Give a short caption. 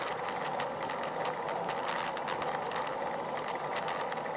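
Wind and tyre noise from a road bike rolling along a paved road, picked up by a bike-mounted action camera, with frequent rattling clicks from the bike.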